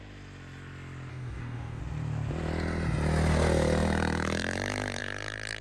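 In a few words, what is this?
dirt bike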